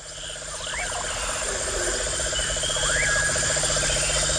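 Night chorus of insects and frogs fading in: a steady high insect hum with a rapid low pulsing trill, and a short rising-and-falling chirp repeated three times about two seconds apart.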